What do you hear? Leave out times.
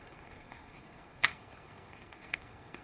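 Playing cards being thumbed through in the hand.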